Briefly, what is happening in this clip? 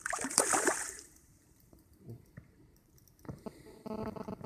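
Water splashing in about five short bursts as a hooked carp thrashes at the surface beside a landing net.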